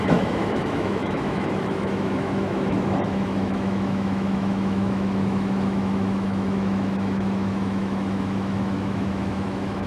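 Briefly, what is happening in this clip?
Electric commuter train pulling out along the platform.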